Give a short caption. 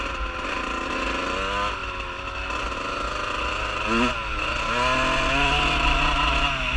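Dirt bike engine riding at speed, revving up and easing off again and again as the throttle is worked, its pitch climbing and falling in repeated sweeps.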